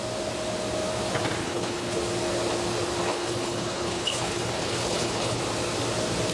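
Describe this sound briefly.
Steady hum of shop machinery running.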